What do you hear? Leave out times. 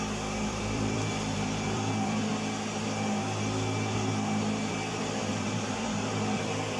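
1975 Hoover Starlight U2002 upright vacuum cleaner running steadily as it is pushed back and forth over carpet: a steady motor hum with a thin high whine above it.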